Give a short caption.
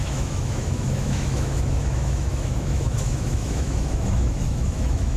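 Boat engine running steadily under way, with wind buffeting the microphone.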